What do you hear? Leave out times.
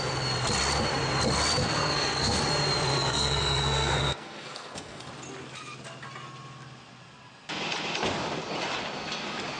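Tractor engines running loud in several clips cut one after another.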